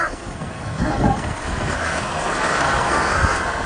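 Outdoor rumble and wind on a moving handheld camera's microphone while walking over wet tarmac, with a hiss that swells in the second half and a short faint voice about a second in.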